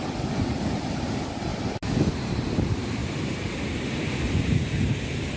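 Waterfall in monsoon spate, a heavy flow of muddy water pouring over rocks into a flooded pool, making a steady rushing noise, with wind buffeting the microphone. The sound drops out for a split second a little over one and a half seconds in.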